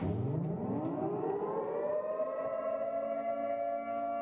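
Civil defence siren winding up. It starts abruptly, its pitch rising for about three seconds before it holds a steady wail. It is sounding the W-hour signal for the minute of silence marking the Warsaw Uprising anniversary.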